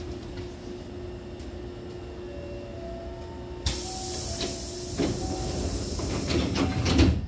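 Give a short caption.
Hankyu train's sliding passenger doors closing.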